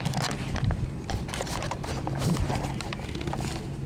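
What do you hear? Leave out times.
Hands catching finches inside a wire cage: a string of irregular rustles, knocks and clicks against the cage, over a low steady hum.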